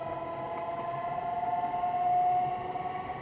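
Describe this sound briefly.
Electric metre-gauge train's traction motors whining.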